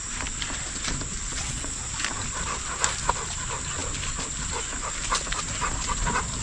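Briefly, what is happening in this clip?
A dog panting hard in a quick, even rhythm of short breaths.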